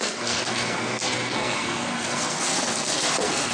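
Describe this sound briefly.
Vacuum cleaner running on carpet, its motor humming steadily, as it sucks up scattered small hard debris. The bits click, crackle and rattle up through the nozzle and tube in a constant stream of sharp little impacts.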